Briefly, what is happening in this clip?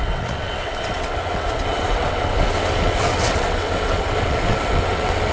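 GBRf Class 66 diesel freight locomotive, with its EMD two-stroke V12 engine, running past with a steady low rumble. Its train of empty box wagons rolls by behind it, with a rising rushing noise and a few sharp clicks from the wheels on the track.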